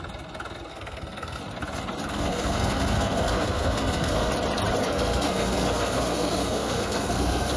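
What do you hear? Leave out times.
Tractor diesel engine running with a front-mounted reaper binder working, with a regular light clicking from the machinery.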